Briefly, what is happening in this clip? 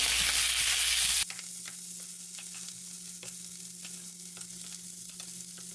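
Dried yellow croakers sizzling as they fry in oil in a nonstick pan, with a wooden spatula and spoon scraping and clicking as the fish are turned.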